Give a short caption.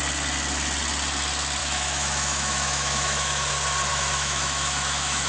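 Compact diesel tractor engine running steadily while it drives a tractor-mounted air-blast orchard sprayer, whose fan adds a steady rushing hiss of blown air and spray.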